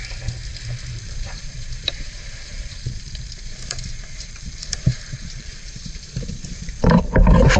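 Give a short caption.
Underwater sound through a GoPro's housing in shallow sea water: a steady low rumble with scattered sharp clicks.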